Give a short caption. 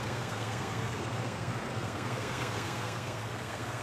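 Steady rush of churning water from a fast tidal current and boat wake, with a low, even drone underneath from a boat's engine.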